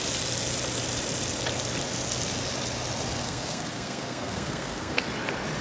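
Bicycle tyres rolling through shallow floodwater on a paved path: a steady hiss of water spray, with a few faint clicks.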